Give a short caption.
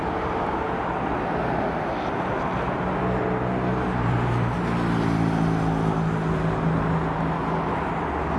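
Boeing 767-300ER's twin CF6-80 turbofan engines running at taxi power, a steady jet rumble and hiss.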